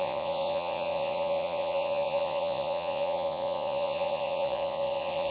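Lavor Ashley 111 800 W ash vacuum running steadily: an even rush of air with a constant whine over it.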